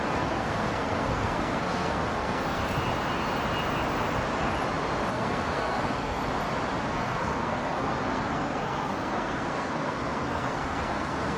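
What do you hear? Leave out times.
Steady rush of city road traffic, an even noise with no single vehicle standing out.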